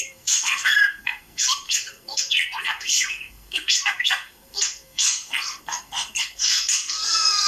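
Budgerigar chattering: a quick, irregular run of short chirps and clicks, with one longer buzzy call near the end.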